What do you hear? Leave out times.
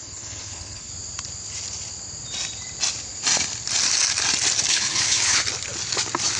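Insects hum high and steady.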